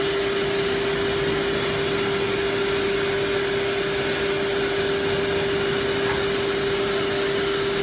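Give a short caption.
Holztek HT-R4F four-head CNC nesting router running, a steady whine over an even rushing hiss from its dust extraction.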